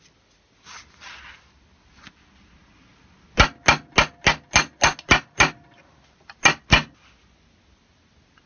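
Hammer tapping a pin punch against a small steel part held in a vise, metal on metal: eight quick sharp strikes at about three a second, then a short pause and two more.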